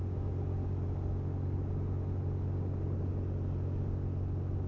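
2006 Ducati Monster 620's air-cooled L-twin engine running at a steady pitch while the motorcycle cruises, with a steady rush of wind and road noise.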